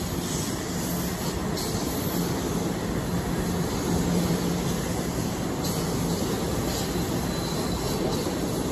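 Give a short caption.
TTC Toronto Rocket subway train rolling past on curved track: a steady rumble of wheels on rail with a low hum that comes and goes. Faint high-pitched wheel squeal rises now and then over the rumble.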